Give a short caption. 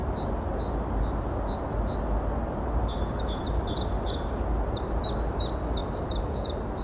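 A small songbird singing high, rapid trilled phrases of sharp repeated notes, in four bouts with short pauses between them, over a steady low outdoor rush.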